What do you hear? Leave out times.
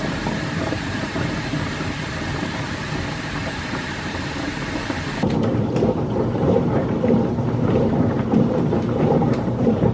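Countertop dishwasher starting up: a click, a few short bursts of noise and a quick run of even pulses.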